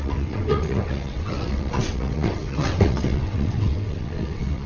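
Long-distance passenger train rolling past: a steady low rumble of wheels on track, with a few sharp clacks over rail joints about two and three seconds in.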